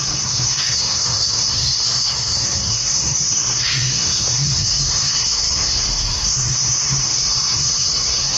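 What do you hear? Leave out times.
A steady high-pitched insect chorus, crickets trilling without a break, with a few faint clicks over it.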